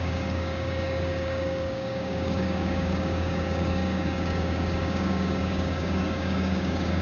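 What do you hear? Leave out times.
Mori Seiki SL-65B CNC turning center standing powered up, giving a steady machine hum with a constant whine and a slowly pulsing low drone.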